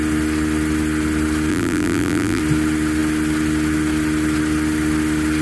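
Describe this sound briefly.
Steady electrical hum with a layer of hiss, holding level throughout.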